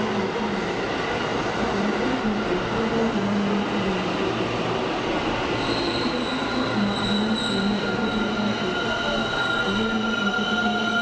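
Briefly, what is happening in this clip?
JR West commuter electric train pulling in along the platform, its wheels and motors running by steadily.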